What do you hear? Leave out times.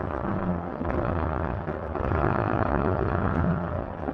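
Belarus 510 tractor's diesel engine running under load as its front loader digs into straw and lifts it, the engine note rising and falling with the work.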